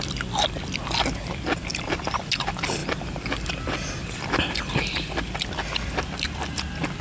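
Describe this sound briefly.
Chewing and biting into crunchy raw vegetables, chiefly raw yardlong beans, giving many short, crisp crunches.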